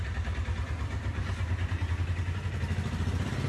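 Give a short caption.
A steady low drone like a running motor, swelling and easing a little in level, with faint voices over it.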